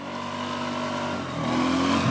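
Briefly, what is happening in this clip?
Polaris 6x6 ATV engine running as the machine works back and forth, its pitch rising and falling with the throttle.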